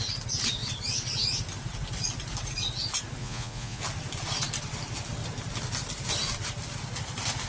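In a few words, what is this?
plastic wrap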